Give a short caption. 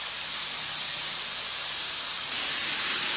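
N-gauge Keikyu New 1000 series model train running on plastic track: a steady whirring, hissing rolling noise from its wheels on the rails and its motor, growing louder as the train comes closer.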